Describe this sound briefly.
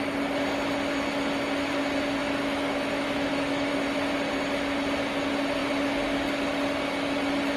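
TIG welding a steel control arm: the arc and welder give a steady buzz over a hiss, without a break.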